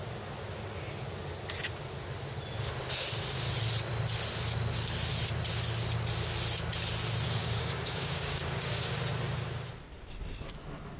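Aerosol spray-paint can spraying in about eight short hissing bursts of a second or less each, with brief pauses between.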